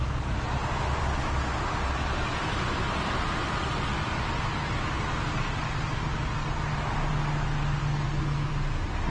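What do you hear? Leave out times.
26-ton Volvo recovery truck's diesel engine running under way while towing, with steady tyre and road noise. The engine note shifts a few times as it pulls through traffic.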